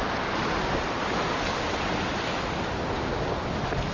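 Ocean surf washing over lava rocks, a steady rush of water, with wind buffeting the microphone.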